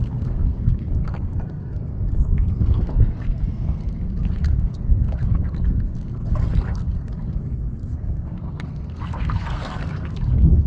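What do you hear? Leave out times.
Small waves lapping and splashing around a camera held at the water's surface, with a low wind rumble on the microphone.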